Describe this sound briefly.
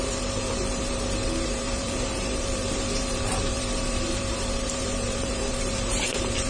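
Biting and chewing fried pakoras (batter-fried potato and chilli fritters) close to the microphone.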